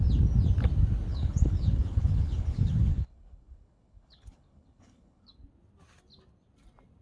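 A bird calling with repeated high, falling chirps, about two a second, over loud low rumbling noise; both cut off abruptly about three seconds in, leaving near silence with a few faint clicks and chirps.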